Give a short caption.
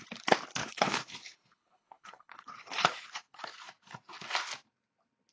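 Hands handling and sliding a stack of trading cards.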